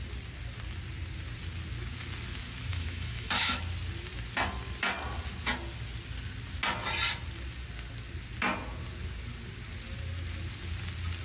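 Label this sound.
griddle cooking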